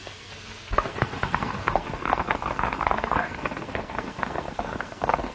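Hoofbeats of a group of horses galloping, a dense irregular clatter that starts about half a second in.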